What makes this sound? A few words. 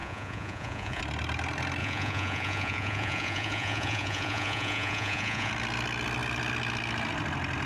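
boat engine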